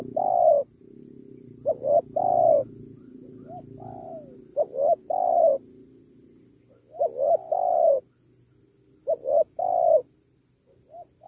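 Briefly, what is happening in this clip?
Spotted dove cooing.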